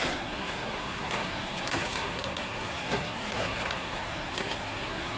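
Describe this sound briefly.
Scattered light clicks and knocks as a removed RV window frame is handled and carried down an aluminium stepladder, over a steady background hiss.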